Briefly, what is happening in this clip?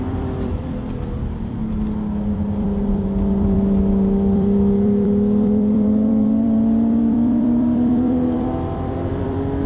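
BMW car engine heard from inside the cabin, pulling hard through the gears.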